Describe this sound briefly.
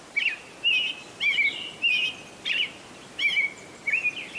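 American robin singing: a long run of short whistled caroling phrases, broken by a couple of brief pauses, with a high, rapid squeaky trill after the first pause.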